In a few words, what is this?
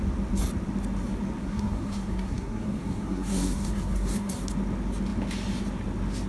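pencil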